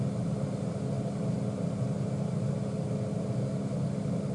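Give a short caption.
Steady hum of a kitchen appliance fan running.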